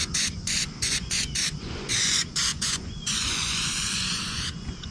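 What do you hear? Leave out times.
Aerosol can of Easy-Off oven cleaner spraying: a string of short hisses.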